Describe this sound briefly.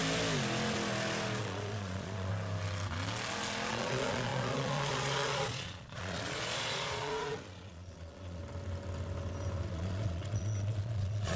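Lifted mud-bog trucks revving hard as they plough through a mud pit, one pass after another. Engine notes rise and fall with the throttle over a dense rush of churning tyres and flying mud.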